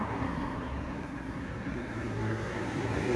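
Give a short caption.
Night street traffic: vehicles pass one after another, each a swell of tyre and engine noise.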